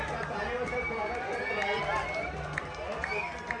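Indistinct voices of a crowd of spectators talking and calling out together over a steady low hum.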